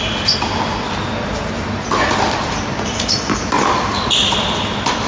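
Tennis rally on a hard court: rackets strike the ball a few times, the sharpest hit about three and a half seconds in, with sneakers squeaking on the court surface between shots.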